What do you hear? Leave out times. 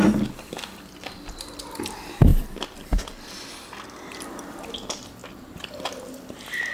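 Close-miked chewing and wet mouth clicks and smacks of two people eating curry fried chicken and rice by hand, with fingers working rice on a metal tray.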